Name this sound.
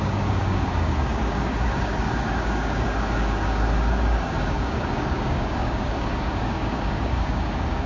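car interior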